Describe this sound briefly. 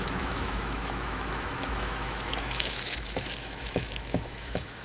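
Mother cat licking and chewing through her newborn kitten's umbilical cord.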